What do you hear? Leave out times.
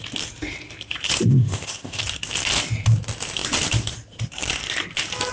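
Plastic sheeting crinkling and rustling as a wooden rolling pin is pushed back and forth over it, pressing a warm sesame-and-jaggery mixture flat. The strokes come in irregular rustling spells, with a few soft low thumps.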